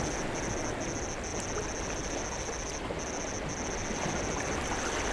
Bd Stephanopoli de Comene, Ajaccio, France - les Sanguinaires Ajaccio
wave and water sound
Captation ZOOM H6